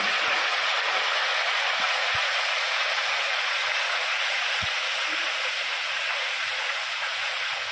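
Whole roasted chicken deep-frying in hot oil over a high flame: a steady sizzling hiss of bubbling oil with scattered small pops, easing off slightly toward the end.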